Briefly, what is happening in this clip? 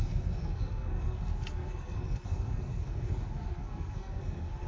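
Steady low rumble of a car's road and engine noise heard from inside the cabin while driving slowly.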